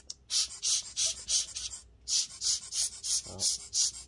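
Hand-squeezed rubber bulb air blower puffing short, rapid hisses of air, about three a second, with a brief pause about two seconds in. It is blowing light dust out of a laptop's cooling fan.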